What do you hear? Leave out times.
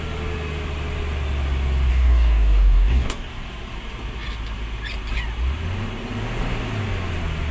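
Logging truck's engine heard from inside the cab while driving on a rough dirt road.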